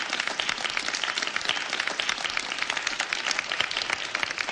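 Audience applauding: many hands clapping at once, steadily.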